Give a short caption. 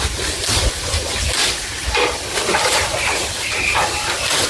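A handful of sharp, brief rustles and snaps at irregular intervals, with a low wind-like rumble on the microphone and a few short, faint high chirps.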